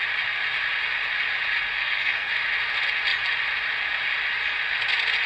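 Passport pocket transistor radio hissing loudly and steadily from its small speaker, with a few faint crackles in the second half. The static is the set coming back to life after a missing ground connection was jumpered.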